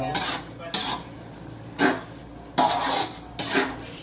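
A utensil stirring and scraping sauce around a wok on a lit gas burner, about six short scrapes at uneven intervals, with a light sizzle from the pan.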